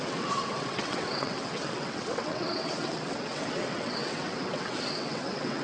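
Insects droning steadily, a high-pitched chorus that swells and fades every second or so, over a faint outdoor hiss.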